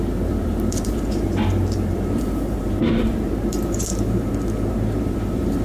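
Handling noise: small clicks from hands working a jig head and spinner blade, with one louder bump about three seconds in. A steady low hum runs underneath.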